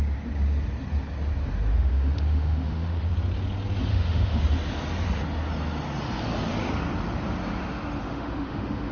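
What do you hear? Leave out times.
Sports car engines pulling away and passing in street traffic.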